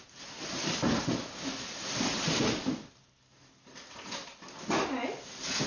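Rummaging in a cardboard box: rustling and scraping of cardboard and plastic packaging, in two spells with a short lull between, and a couple of sharper knocks about a second in and near five seconds.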